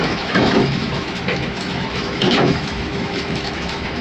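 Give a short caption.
Chikki flow-wrap packing machine running.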